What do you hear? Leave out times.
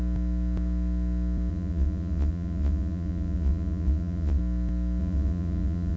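Steady electrical mains hum on the audio feed: a low buzz with a stack of overtones that never changes, with faint scattered clicks.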